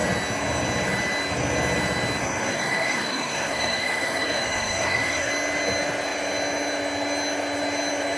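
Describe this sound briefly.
Electric hand mixer running steadily at speed, its beaters whipping double cream in a glass bowl, with a constant motor whine.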